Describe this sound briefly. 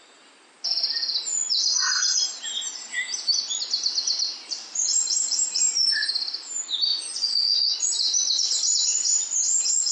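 Small songbirds singing in high, rapid chirps and trills, phrase after phrase.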